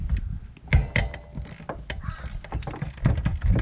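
Socket ratchet clicking as the 10 mm cylinder head stud nuts on a 50cc two-stroke scooter engine are worked loose, with two sharper metal knocks about a second in.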